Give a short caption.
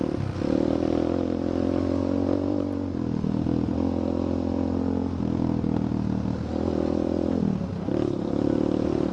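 ATV engine heard close up from the rider's seat, revving up and easing off again and again as the throttle is worked, with the machine rattling over the bumps of a dirt trail.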